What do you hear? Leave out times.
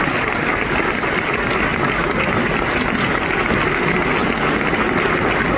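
Large theatre audience applauding steadily, a dense, unbroken clapping.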